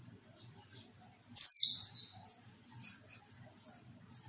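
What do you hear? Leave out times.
Female white-eye (pleci) calling.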